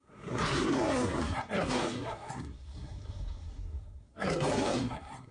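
The MGM lion's roar from the Metro-Goldwyn-Mayer studio logo: two loud roars back to back, a quieter low growl, then a third loud roar near the end.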